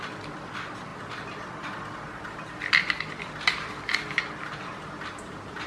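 Hard plastic toy robot and controller being handled in the hands, with a quick run of light plastic clicks and taps about halfway through.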